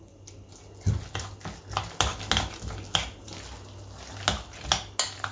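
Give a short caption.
Metal spoon clinking and scraping against a glass mixing bowl while stirring thick vegetable fritter batter.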